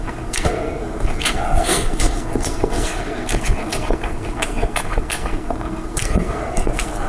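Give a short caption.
Close-miked eating of kimchi stew and rice.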